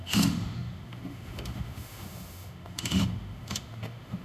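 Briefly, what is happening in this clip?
Hand socket ratchet clicking in quick runs while working the bolts of a Thermo King condenser fan motor, two longer bursts with a few single metal knocks between, over a steady low hum.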